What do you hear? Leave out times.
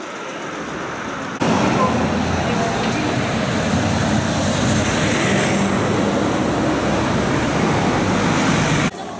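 City street ambience: road traffic with people talking nearby.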